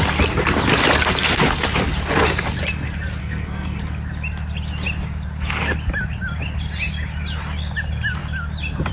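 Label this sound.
rhino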